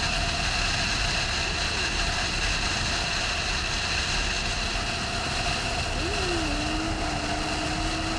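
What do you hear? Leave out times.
Sportbike ridden at speed: steady engine and wind noise.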